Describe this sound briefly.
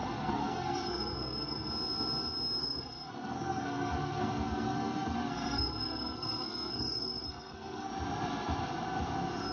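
Haas VF3 CNC vertical mill's end mill cutting 1018 cold-rolled steel.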